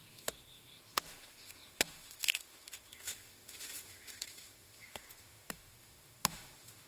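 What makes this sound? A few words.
saw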